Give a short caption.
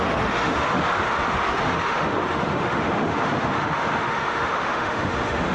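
Road traffic and heavy-haulage lorries' diesel engines running as the oversize load crawls through a junction, a steady rumble and hiss of vehicles.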